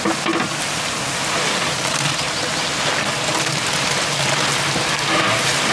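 Food sizzling and crackling in a large metal cooking pot, with short metal scrapes and clatters as fried shreds are pushed off a round metal tray into it with a long-handled spatula.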